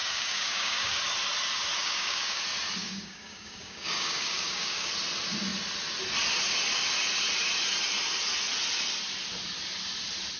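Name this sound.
steam locomotive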